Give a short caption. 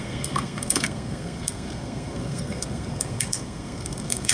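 Crab leg shells being cracked and picked apart by hand and with a small metal fork: a scattering of sharp, separate clicks and snaps, about half a dozen louder ones spread through the stretch.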